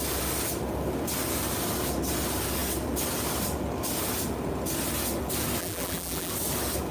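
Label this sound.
spray gun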